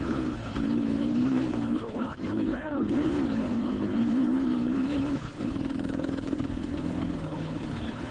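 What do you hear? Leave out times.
Dirt bike engine running on a trail, its revs rising and falling with the throttle.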